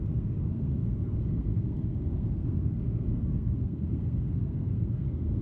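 Cabin noise of a Boeing 737-800 climbing out after takeoff: a steady low rumble of its CFM56-7B engines and rushing air, heard from inside the passenger cabin.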